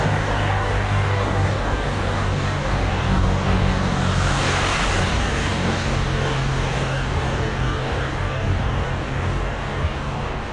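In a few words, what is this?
road traffic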